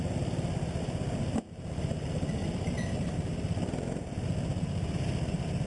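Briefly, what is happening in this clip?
Rental go-kart engine running steadily at low speed, heard close up from the kart itself.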